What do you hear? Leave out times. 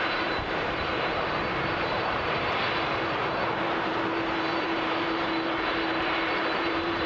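Jet engines of an All Nippon Airways Boeing 787-8, Rolls-Royce Trent 1000 turbofans, on the landing rollout. They make a steady, even rush with a constant low hum running under it.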